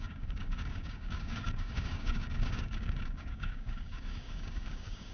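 Wind buffeting the microphone with a heavy, uneven low rumble, over the hiss of surf breaking on the shore.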